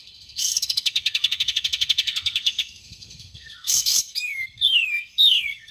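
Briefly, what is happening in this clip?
Streak-eared bulbul (kapas tembak) calling in repeated bouts.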